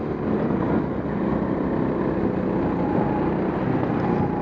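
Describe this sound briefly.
Go-karts racing, the onboard kart's motor running steadily under throttle, its pitch rising and falling slightly through the corners, with another kart close ahead.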